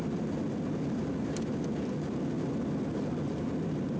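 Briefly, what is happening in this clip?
Steady drone of a jet airliner's engines and rushing airflow, heard from inside the passenger cabin while the aircraft climbs after take-off. The noise is deep and even, with no change in level.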